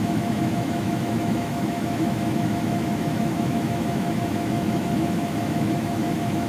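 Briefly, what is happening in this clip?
Steady cabin drone inside a Boeing 777-300ER airliner: an even rush of engine and airflow noise with a faint constant tone running through it.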